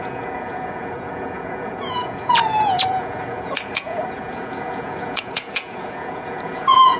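Borzoi puppies whining: a falling whine about two seconds in and another about six and a half seconds in, with a few faint high chirps before them and several short, sharp clicks in between.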